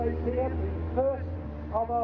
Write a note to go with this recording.
BSB 1998 ... Superbikes ... Race 1 ... commentary ... one point stereo mic to minidisk ... almost the full race distance ... time is optional ...